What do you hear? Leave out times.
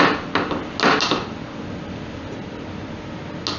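Push buttons on an emergency light bar's control box clicking.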